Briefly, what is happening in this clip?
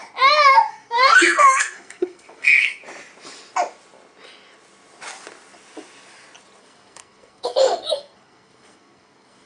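A baby of about nine months laughing in repeated bouts of belly laughs with short breaths between.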